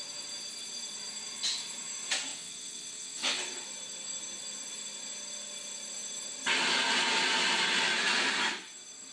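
Maac 4860 thermoforming machine running with a steady hum and fixed tones, and a few short sharp sounds. About six seconds in, a loud rushing noise starts and lasts about two seconds, then stops.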